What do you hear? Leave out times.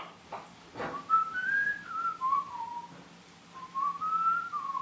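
A man whistling a wandering tune, after a few sharp knocks of a chef's knife slicing red onion on a wooden cutting board.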